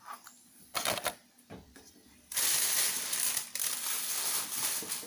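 A few clicks and knocks of stationery items being handled, the loudest about a second in. From about two and a half seconds in comes a dense rustling clatter of rummaging through stationery and its plastic packaging.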